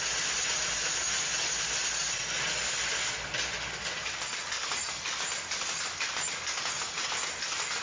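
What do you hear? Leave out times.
A pirn winder whirring steadily as it winds yarn onto pirns.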